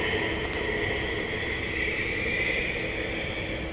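Ujjayi breath: one long, soft, hissing exhalation through a narrowed throat with the mouth closed, fading out near the end.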